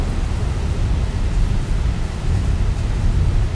Luttons, UK - inside church ... outside approaching thunderstorm ...
inside church ... outside approaching thunderstorm ... open lavalier mics on T bar on mini tripod ... background noise ...